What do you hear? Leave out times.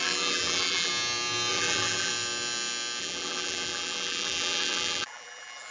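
Welding arc on aluminium tube frame.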